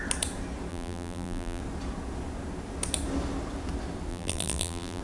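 Computer mouse clicking a handful of times, some clicks in quick pairs, over a faint low hum.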